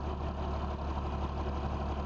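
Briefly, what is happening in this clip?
1992 Dodge Ram's 12-valve Cummins 5.9-litre inline-six turbo diesel cold-starting.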